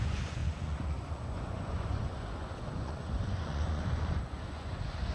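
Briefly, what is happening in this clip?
Surf washing on a beach, with wind buffeting the camcorder microphone in a low rumble.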